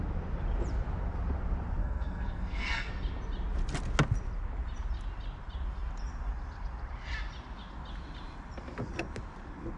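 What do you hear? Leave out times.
Knocks and scraping in a small boat as a Murray cod is handled in a landing net.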